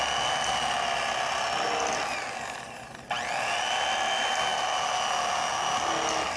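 Mr. Twister electric fillet knife running as it slices through a smoked brisket: a steady motor whine with blade buzz. It winds down about two seconds in, starts again a little after three seconds with a rising whine, and winds down again near the end.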